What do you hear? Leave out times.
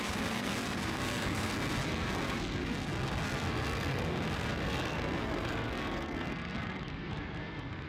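F-35B's single Pratt & Whitney F135 afterburning turbofan at takeoff power, in afterburner, as the jet rolls and lifts off: a loud roar.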